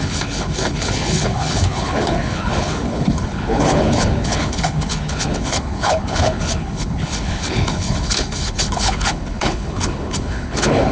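A cloth rubbing and wiping over the plastic rear cover of an HP Color LaserJet Pro M177fw printer to clean off dust, an irregular scratchy rubbing with scattered clicks. Two sharp taps stand out, at about eight and a half and nearly nine and a half seconds in.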